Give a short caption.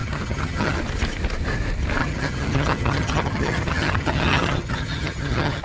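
Wind rushing over the microphone and mountain bike tyres rolling fast over dirt and loose rock on a downhill run, with a constant clatter of knocks and rattles from the bike.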